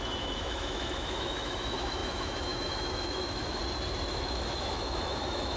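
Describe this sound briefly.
A pair of English Electric Class 20 diesel locomotives under power, passing close with a train.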